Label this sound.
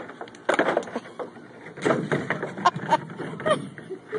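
plastic pool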